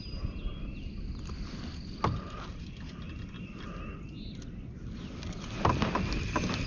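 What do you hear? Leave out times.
Outdoor lakeside ambience: short high chirping notes over a low steady rumble.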